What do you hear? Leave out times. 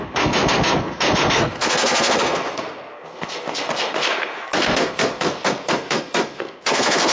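Automatic fire from a light machine gun.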